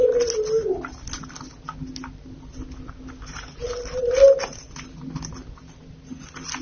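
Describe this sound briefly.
Rolled newspaper-tube stakes rustling and clicking as hands bend them and tuck them behind neighbouring stakes to weave a basket border.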